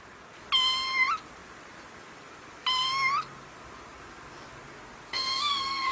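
Scottish Fold kitten meowing four times, high-pitched calls about two seconds apart, the last one rising in pitch.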